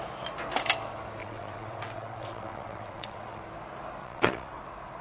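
A single shot from a suppressed, scoped rifle about four and a half seconds in, a short sharp crack, over a steady low hum. A couple of faint clicks come about a second in.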